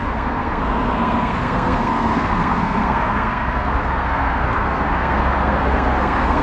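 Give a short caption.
Road traffic noise from cars passing on the street alongside.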